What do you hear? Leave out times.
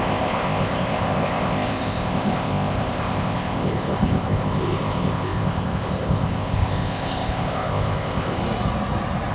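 Steady engine noise of a parked Bombardier Q400 turboprop airliner, a continuous low drone with a thin high whine over it, at an even level throughout.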